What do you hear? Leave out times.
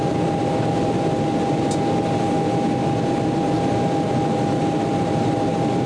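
Steady cabin roar of a Boeing 777-300ER in its climb, heard from inside the cabin: its GE90 engines and rushing air.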